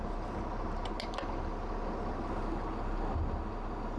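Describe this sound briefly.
Fishing boat's engine running steadily, heard inside the wheelhouse as a constant low drone.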